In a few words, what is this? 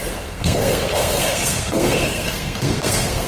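goalball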